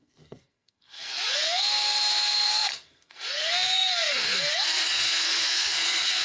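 Green Bosch cordless drill spinning a small wire brush bit, scouring the charred surface of flame-blackened wood. The motor whines up to speed, stops about two and a half seconds in and starts again at once, slows briefly about halfway, then runs steadily.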